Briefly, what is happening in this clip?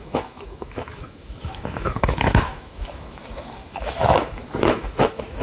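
Biting and chewing wet chalk coated in gray clay paste: repeated crunches and crackles in clusters, with short pauses between bites.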